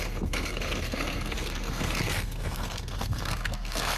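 Paper wrapping crinkling and rustling as it is handled close to the microphone.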